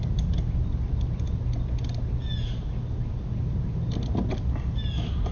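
Wrench working a bolt on a push mower's metal handle bracket: scattered metallic clicks and clinks, with two short high squeaks, over a steady low rumble.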